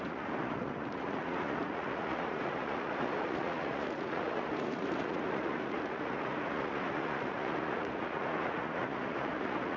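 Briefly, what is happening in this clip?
Steady wind rush on a motorcycle-mounted microphone while riding, with a Yamaha XTZ 750 Super Ténéré's parallel-twin engine running underneath.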